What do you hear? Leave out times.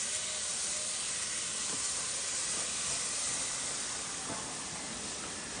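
The Flying Scotsman, an LNER A3 Pacific steam locomotive, drawing slowly in with its steam hissing, the hiss growing steadily louder as it comes close.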